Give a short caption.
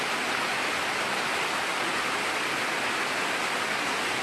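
Waterfall and shallow rock cascades pouring into a pool: a steady, unbroken rush of falling water.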